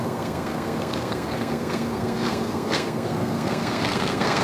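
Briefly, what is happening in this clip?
Crinkling and rustling of a large woven polypropylene bulk bag and its plastic liner being pulled open and handled, in a long run of irregular crackles.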